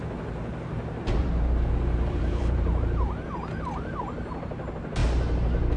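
An emergency-vehicle siren in fast yelp mode, rising and falling several times a second for about a second and a half in the middle. Over a deep rumble, a sudden boom comes about a second in and another near the end.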